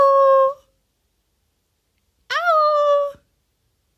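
Alaskan malamute giving two short howls about two and a half seconds apart, each rising quickly at the start and then held on one pitch.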